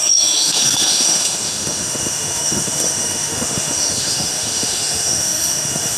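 Small wood campfire crackling with irregular small pops, under a steady high insect drone. A couple of sharper clicks about half a second in.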